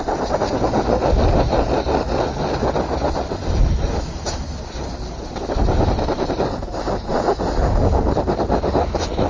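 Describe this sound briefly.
Compressed air from a blow gun rushing through a pleated scooter air filter element, blowing the dust out from the back. It is a continuous rushing that swells and dips as the nozzle is moved over the filter.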